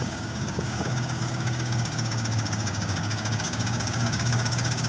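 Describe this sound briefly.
Laverda combine harvester running steadily as it cuts standing wheat, its engine drone with a slightly wavering pitch over broad mechanical noise from the header.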